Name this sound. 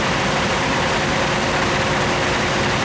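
siren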